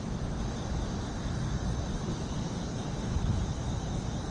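Night outdoor ambience: a steady low rumble with a faint, continuous high insect trill running through it.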